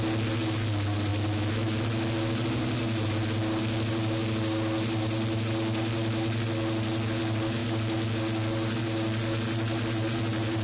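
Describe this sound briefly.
Model aircraft's motor and propellers running steadily, as heard from its own onboard camera: a constant drone with a faint high whine over it.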